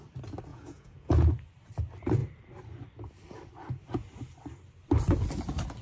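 Close handling noise from a phone camera: several dull thumps, the loudest about a second in and again near the end, with rustling between them as the phone and plush toys are moved about.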